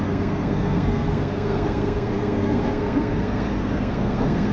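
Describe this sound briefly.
Diesel railcar running at speed, heard from inside the carriage.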